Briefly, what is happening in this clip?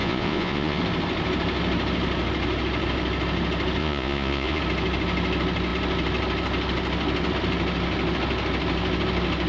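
Heavy truck engine running steadily with road or air noise.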